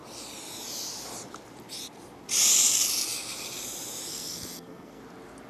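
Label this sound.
aerosol spray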